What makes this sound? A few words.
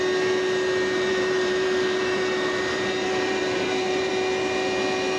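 carpet cleaner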